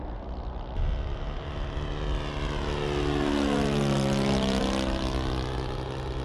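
A model aircraft's .70 four-stroke nitro (glow) engine and propeller in flight, making a low pass. The steady engine note grows louder toward the middle, drops in pitch as the plane goes by about three seconds in, then fades as it flies away.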